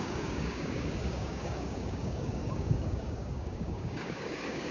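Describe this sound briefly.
Small surf waves breaking and washing through shallow water.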